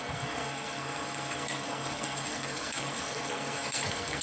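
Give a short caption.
A metal fork beating instant coffee, sugar and a little water in a glass bowl, tapping the glass in fast, rapid strokes as the mixture is whipped into a pale froth, with a few louder knocks. A steady hum, like a fan, runs underneath.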